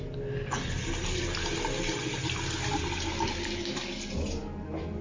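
Handle-less sensor faucet running water into a stainless-steel sink, starting about a second in and shutting off near the end.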